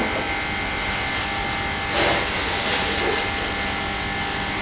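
Small 12-volt, 65-watt electric high-pressure washer pump running steadily with a motor hum, its water jet hissing onto a car windshield.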